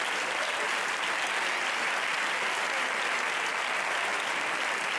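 Theatre studio audience applauding steadily after a punchline: dense, even clapping from a large crowd with no break.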